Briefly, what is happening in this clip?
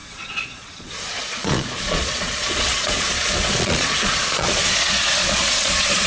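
Chopped onion and carrot frying in olive oil in a stainless steel saucepan.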